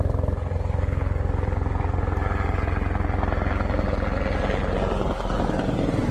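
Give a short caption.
Navy H-60 Seahawk helicopter approaching and flying low overhead.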